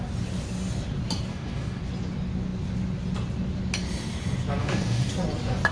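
Metal spoons scraping and clinking against stainless-steel bowls and a stone pot as food is dished out, a few light clinks over a steady low background hum.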